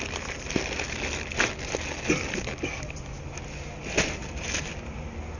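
Plastic grocery packets and a cardboard carton rustling and crinkling as they are handled, with irregular sharp crackles, the loudest about one and a half seconds in and again near four seconds.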